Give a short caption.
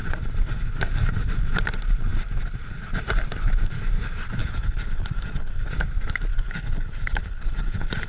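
Mountain bike descending a rough dirt singletrack: a steady rumble of wind buffeting and tyres rolling on the microphone, broken by frequent irregular clatters and rattles as the bike hits rocks and roots.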